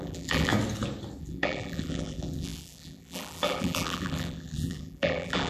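Wooden spoon stirring oiled potato pieces, tomato wedges and black olives in a ceramic bowl: soft wet scraping and sliding of the food, with about four sharp knocks of the spoon against the bowl.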